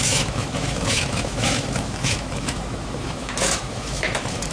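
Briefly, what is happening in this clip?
A pan of boiling water bubbling, with scattered clicks and crackles as dried thin wheat noodles go in and are stirred with metal tongs.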